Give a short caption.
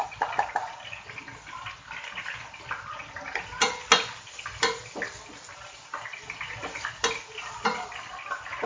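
Chopped onion, ginger and garlic sizzling in oil in a stainless steel pan, with a wooden spatula scraping and tapping against the pan at irregular moments as the mixture is stirred.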